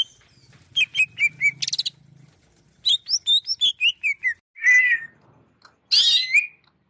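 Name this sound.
leafbird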